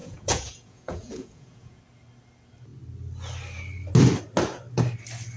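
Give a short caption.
Scattered knocks and footsteps.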